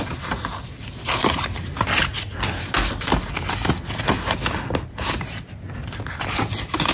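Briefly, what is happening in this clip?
Paper dollar bills rustling and flicking as they are handled and counted by hand, with the pages and clear plastic pouches of a ring-bound cash binder being turned. Faint, with irregular sharp flicks scattered throughout.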